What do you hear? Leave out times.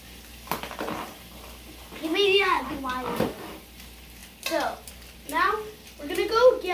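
Children talking, with a few sharp clicks of plastic toy parts being handled.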